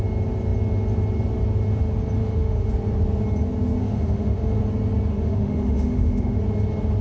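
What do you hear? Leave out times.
Scania K230UB bus's diesel engine running steadily as the bus drives along, heard from inside the passenger cabin, with low road rumble and a faint steady high whine.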